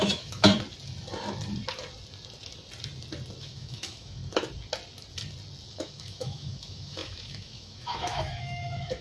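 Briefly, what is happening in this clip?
Egg omelette sizzling in a stainless steel frying pan, with a metal spatula scraping and clicking against the pan as it is lifted and folded.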